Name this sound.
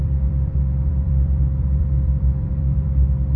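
hum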